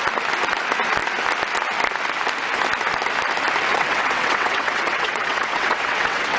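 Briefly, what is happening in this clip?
Arena audience applauding steadily, a dense mass of many hands clapping, after an ice dance program ends.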